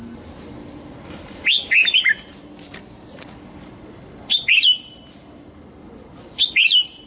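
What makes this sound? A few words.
bulbul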